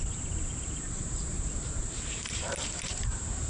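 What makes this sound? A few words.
wind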